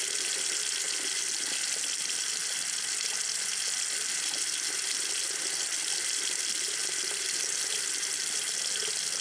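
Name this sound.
tap water, microwave oven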